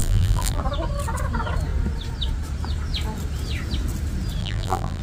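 Chickens clucking, with a string of short, falling high-pitched calls, roughly two a second.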